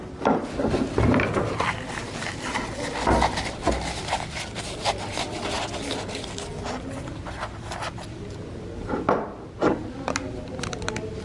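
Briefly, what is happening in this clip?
Half-inch PVC pipes and fittings handled and pushed together on a wooden tabletop: a string of sharp knocks with rubbing and scraping in between.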